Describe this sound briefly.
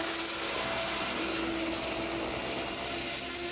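Wire-powered electric model helicopter's motor and main rotor spinning: a steady electric whine over a rushing blade noise.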